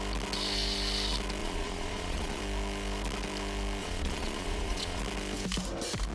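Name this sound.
drill press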